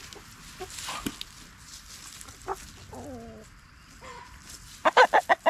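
Chickens clucking: scattered short clucks and one drawn-out call, then a quick run of about six loud clucks near the end.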